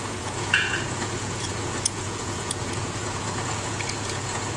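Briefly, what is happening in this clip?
A few small metallic clinks and taps from tools and parts of a Newlong sewing machine's mechanism being worked on by hand, some with a brief ring. They sound over a steady low machine hum.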